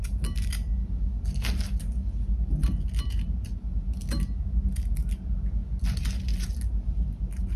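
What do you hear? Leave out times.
Chopsticks tapping against a ceramic bowl and crackling crispy breaded pork cutlet (tonkatsu) pieces as they are set on curry rice.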